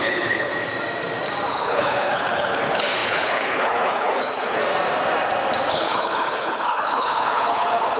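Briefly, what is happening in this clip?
Futsal game play in a large echoing sports hall: many short squeaks of players' shoes on the court floor, the ball being kicked and bouncing, and players calling out.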